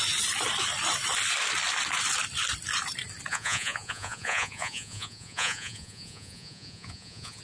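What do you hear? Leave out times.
Rustling of dry leaf litter and a blade scraping and digging into sandy soil as a wild mushroom is worked loose and pulled out.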